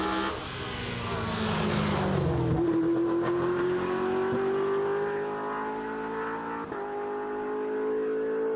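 Hill-climb touring race car's engine: revs fall as it slows into a tight bend, then climb steadily as it accelerates away, with two upshifts near the end.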